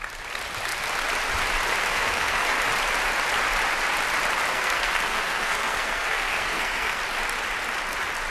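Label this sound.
applause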